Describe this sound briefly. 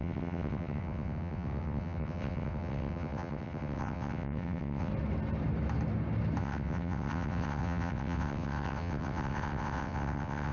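Heuliez GX217 CNG city bus heard from inside, its gas engine running steadily as the bus drives.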